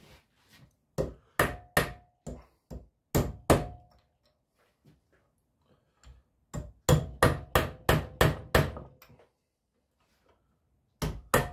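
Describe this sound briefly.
Hammer striking a screwdriver to knock back the metal crimp tabs holding the motor can onto a motorcycle ABS pump unit clamped in a vise. The strikes come in bursts of several quick blows, some with a short metallic ring.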